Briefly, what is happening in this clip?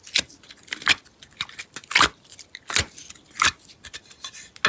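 Purple glossy slime being squeezed out of a plastic container and kneaded by hand, making sharp sticky clicks and pops.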